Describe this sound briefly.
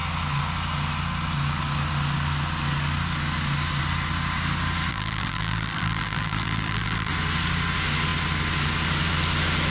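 Ventrac compact tractor running steadily with its Tough Cut mower deck cutting overgrown grass.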